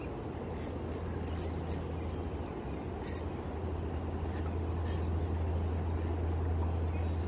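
Steady rush of river rapids, with faint, irregular high ticks or chirps over it.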